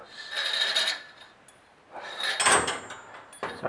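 Motorcycle fork spring and chrome fork tube being handled as the spring is fitted into the tube: a soft sliding scrape, then a louder metal clink and rattle about two and a half seconds in.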